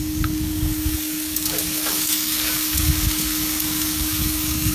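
Marinated chicken breast sizzling on a hot grill: a steady hiss with scattered crackles, thickest in the middle, over a steady low hum.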